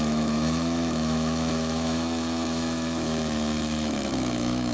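Aerobatic RC airplane's engine and propeller running at hovering throttle as the plane hangs nose-up on its prop, the pitch wavering slightly with small throttle corrections, then dropping about four seconds in as the throttle comes back.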